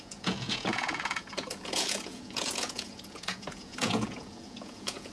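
A portable compressor fridge's plastic lid being lifted, then plastic water bottles knocking and crinkling as they are set into the bin: a string of separate knocks and clicks with a quick rattle of ticks a second or so in.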